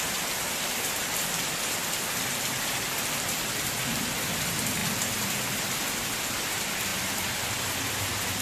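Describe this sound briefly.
Heavy rain falling steadily on dense leaves and wet, muddy ground.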